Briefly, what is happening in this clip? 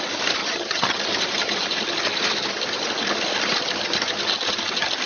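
Cross-country skiing on a packed snow track: a steady hiss and scrape of movement over the snow with many small crunches and clicks.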